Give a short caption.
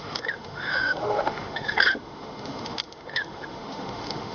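Rainbow lorikeets feeding at close range, giving short, scratchy chattering calls at irregular intervals. Sharp taps come now and then as they peck at the seed on the wooden tray.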